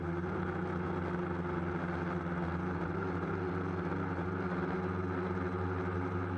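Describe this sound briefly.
Motors and propellers of a small remote-controlled aircraft running steadily, heard close up from its onboard camera, the pitch wavering slightly as the throttle changes.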